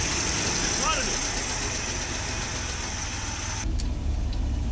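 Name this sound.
truck engine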